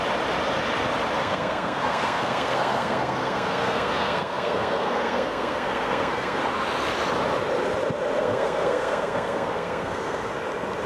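Airbus A380's four Rolls-Royce Trent 900 jet engines at takeoff thrust: a loud, steady rush of jet noise as the airliner rolls and lifts off, with some wind on the microphone. The noise drops to a quieter rumble about a second before the end.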